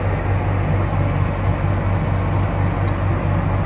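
Steady low hum under a constant wash of noise.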